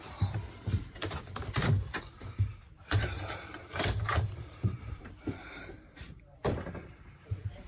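Norcold RV refrigerator and freezer doors being opened and shut: several sharp clicks and thumps from the doors and latches, a second or more apart, over the rustle of handling.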